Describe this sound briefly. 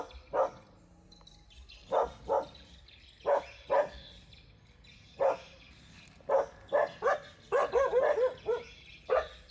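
Several dogs barking at strangers, territorial guard barking.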